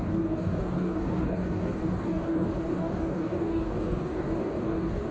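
Steady machine hum with two constant low tones over an even rushing noise, unchanging throughout, like ventilation or equipment running in a hall.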